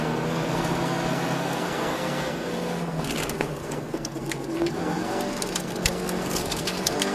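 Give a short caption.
Opel Ascona B rally car's four-cylinder engine, heard from inside the cabin, driven hard on a gravel stage: revving up through the gears and dropping back again and again. Several spells of gravel and stones crackling against the underbody.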